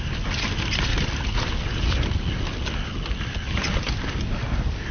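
Wind buffeting the microphone in a steady heavy rumble while a mountain bike rides downhill, with light clicks and rattles from the tyres and bike on the dirt trail.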